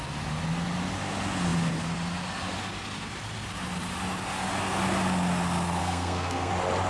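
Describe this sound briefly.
Road traffic.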